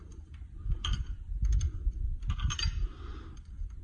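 Light metallic clicks and taps of an open-end wrench working the locknut on a valve adjusting screw of a Mack AC460P diesel's rocker arm, in a few short clusters about a second in, near the middle and near three seconds in, as the valve lash adjustment is locked down with the feeler gauge in place.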